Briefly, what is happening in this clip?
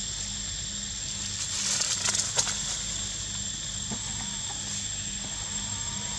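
A steady, high-pitched insect chorus drones on without a break.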